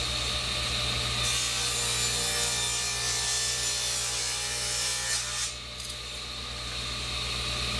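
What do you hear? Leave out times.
Table saw running and ripping a 3/8-inch maple board to width: a steady motor hum.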